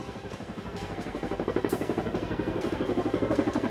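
Navy Seahawk helicopter hovering low over a flight deck with an underslung supply load, its rotor beating in a rapid, even pulse that grows louder.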